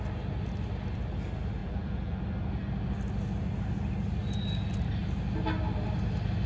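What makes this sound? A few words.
freight train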